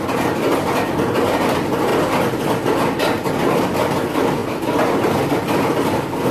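Steady rushing, machine-like noise with scattered light clicks.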